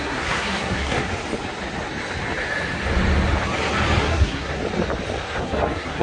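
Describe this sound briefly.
Steady city traffic noise and the rumble of a moving open-top double-decker bus, heard from its upper deck.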